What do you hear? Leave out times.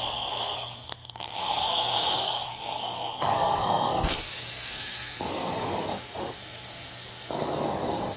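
Steam iron in use, hissing in uneven bursts of steam during ironing.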